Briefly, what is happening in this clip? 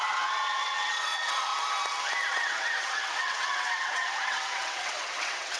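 Audience applause, with voices whooping and cheering over it.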